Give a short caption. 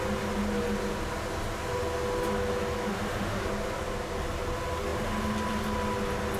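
Electric trolleybus running steadily through a tunnel, heard from inside the cabin: a low rumble with several steady whining tones from the drive.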